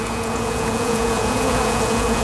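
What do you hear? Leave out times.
Steady hum of honeybees buzzing.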